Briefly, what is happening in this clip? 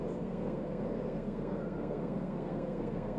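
Diesel locomotive hauling a passenger train, heard from afar as a steady engine drone.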